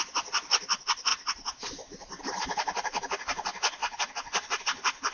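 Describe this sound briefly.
Ballpoint pen scratching across paper in rapid back-and-forth hatching strokes.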